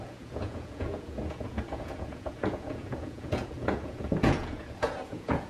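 Scattered clicks and knocks of hands working inside a running desktop computer, unplugging a power connector, with the sharpest knock about four seconds in. A low steady hum runs underneath.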